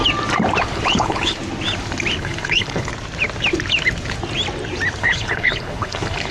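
A group of domestic ducklings peeping over and over, many short high chirps overlapping several a second, with a sharp knock about half a second in.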